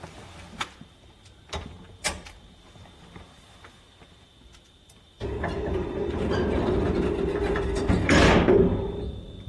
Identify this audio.
Sound effects > Other mechanisms, engines, machines
MACHElev-XY Zoom H4e Elevator in the house SoAM Sound of Solid and Gaseous Pt 1 Elevators
doors, opening, contact, lift, button, elevator